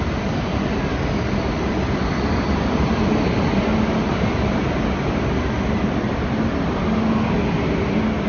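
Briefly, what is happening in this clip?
Chinese high-speed electric multiple-unit train pulling into the station along the platform.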